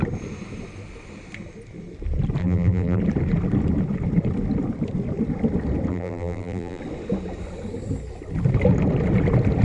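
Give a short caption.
Scuba diver breathing through a regulator.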